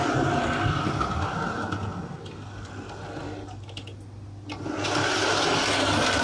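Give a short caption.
Model steam locomotive's electric motor whirring as it runs on the track, a noisy, buzzy motor.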